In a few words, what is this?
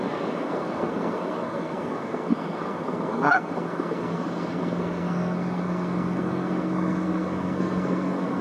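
goose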